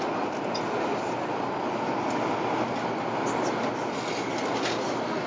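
Steady running noise of a Taiwan High Speed Rail 700T train, heard from inside a passenger car, with a few faint clicks over it.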